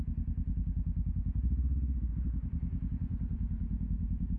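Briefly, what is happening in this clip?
Honda CB500X parallel-twin engine heard close to its LeoVince LV10 slip-on exhaust, running at low revs as the bike rides slowly.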